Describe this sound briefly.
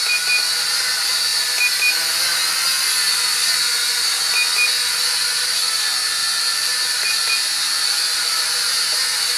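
Polaroid PL300 quadcopter hovering, its propellers and motors giving a steady high-pitched whine.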